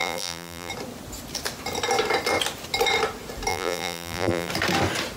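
Scattered light clicks and clinks of small hard objects being handled, about a dozen, some with a brief ring, at a low level.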